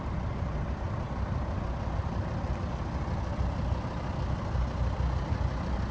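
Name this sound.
diesel car engine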